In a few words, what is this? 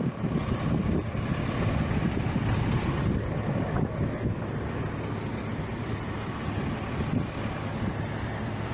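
siren, traffic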